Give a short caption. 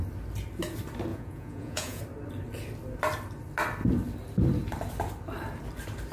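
Metal chopsticks clinking and scraping against stainless steel bowls as cold noodles are mixed, with scattered sharp clicks.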